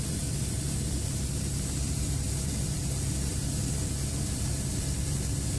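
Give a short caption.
Helicopter turbine engine and rotor running steadily under take-off power, heard from inside the cabin: a low rotor drone with a steady high turbine whine over it, growing slightly louder as the aircraft climbs.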